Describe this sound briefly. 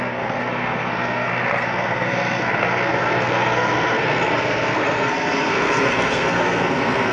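Aircraft flying overhead.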